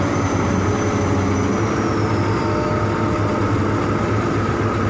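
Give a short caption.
Heavy diesel engine of a tracked log loader running steadily, its pitch shifting with the work.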